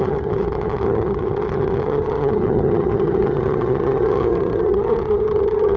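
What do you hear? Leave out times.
Four RCX H1806 2400kv brushless motors spinning Gemfan 5x3 props on a 250 FPV racing quadcopter in flight.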